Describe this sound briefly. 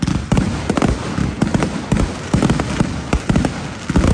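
Consumer aerial fireworks going off in a dense, continuous string of bangs and bursts.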